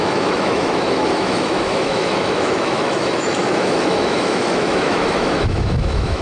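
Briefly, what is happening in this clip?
Jet airliner's engines at takeoff power during the takeoff roll and climb-out: a loud, steady rush. Wind gusts buffet the microphone a few times with low rumbles.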